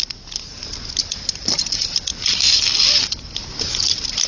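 Rustling and scraping of a caver's suit and gear against rock and dry leaves while clambering, with many scattered sharp clicks and a denser patch of rustling about halfway through.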